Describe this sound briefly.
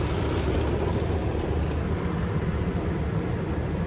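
Automatic car wash spraying water over the car, heard from inside the cabin as a loud, steady rush of water with a low rumble.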